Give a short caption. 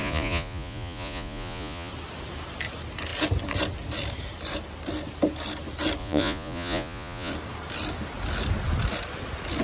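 Screwdriver working the RV door latch and handle screws.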